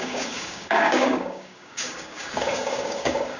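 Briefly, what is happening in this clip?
Paintbrush being worked in a container of turpentine to break the paint out of the bristles, scraping and clinking against the container.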